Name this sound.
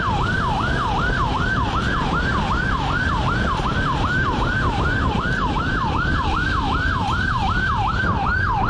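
siren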